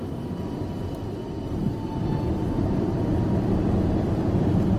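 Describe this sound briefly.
Jet airliner's engines and rolling rumble heard from inside the passenger cabin as the plane moves along the runway. A loud, dense rumble carries a whine that slides down in pitch.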